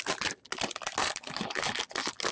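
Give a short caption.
A foil trading-card pack wrapper being torn open and crinkled in the hands.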